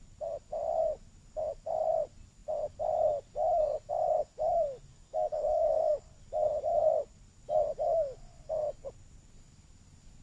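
Spotted doves cooing in a rapid run of short, arched notes, about two a second with a few longer ones, stopping about eight and a half seconds in.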